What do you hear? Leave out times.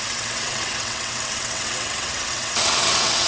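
Handheld electric power scraper running steadily as its blade step-scrapes the blued dovetail of a lathe compound slide, taking down the high spots.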